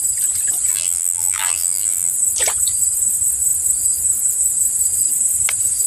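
Steady, high-pitched insect chorus with an even pulsing. A couple of brief swishes come about a second and a half and two and a half seconds in, and a sharp click near the end.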